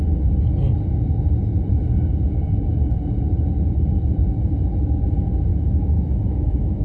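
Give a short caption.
Steady low rumble of a Tokaido Line train running at speed, heard from inside the carriage, with a single sharp click late on.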